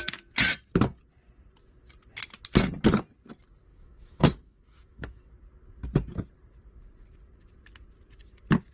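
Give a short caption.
Fan motor parts, screws and hand tools clinking and knocking on a metal workbench tray while window fan motors are taken apart, with scattered sharp impacts.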